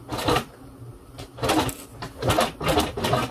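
Walking-foot sewing machine starting to stitch leatherette about one and a half seconds in, running slowly and unevenly.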